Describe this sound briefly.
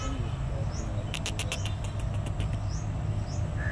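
Black francolin calling.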